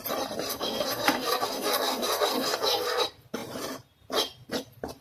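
Steel spoon scraping and stirring crumbly wheat flour and ghee residue around a metal kadhai as it is roasted. A continuous gritty rasp for about three seconds, then a few short separate scrapes.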